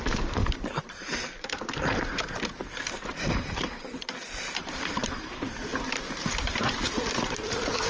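Electric mountain bike climbing over wet rocks: irregular knocks and clatter of tyres, chain and frame against stone. Near the end a motor whine rises in pitch as the e-bike's motor pulls.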